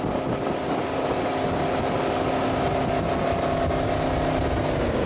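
Towboat engine running steadily at towing speed, a constant hum over the rush of water and wind. The engine pitch drops right at the end.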